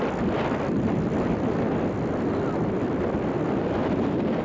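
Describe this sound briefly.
Traffic passing on the road beside a moving bicycle.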